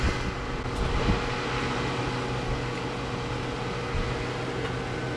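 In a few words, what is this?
cordless drill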